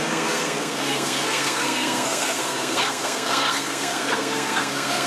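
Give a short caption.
Motorboat engine running under way, with water rushing and splashing against the hull.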